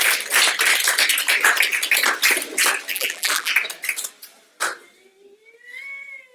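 Audience applauding for about five seconds, then one high, drawn-out call that rises and falls in pitch.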